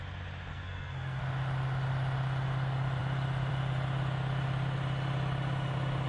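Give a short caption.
Large articulated farm tractor's diesel engine running steadily.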